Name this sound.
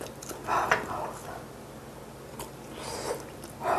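eating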